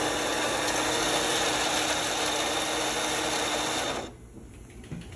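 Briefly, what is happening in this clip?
Cimbali M1 superautomatic espresso machine making a shot.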